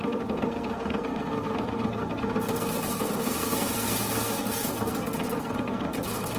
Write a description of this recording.
Next the sound of the malt mill grinding the malt. Heinerscheid, Cornelyshaff, Brauerei, Schrotmühle mit Malz, Dann das Geräusch von der Schrotmühle, die das Malz mahlt. Heinerscheid, brasserie, remplissage du malt, Son suivant : le malt moulu dans le moulin.